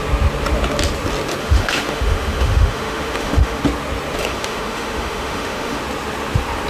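Thin card being folded and its tabs pushed into slots by hand: short paper rustles, creases and light taps against the table, over a steady buzzing hum.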